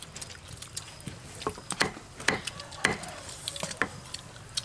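Meat cleaver chopping braised pork on a thick round wooden chopping board: several sharp knocks at uneven intervals.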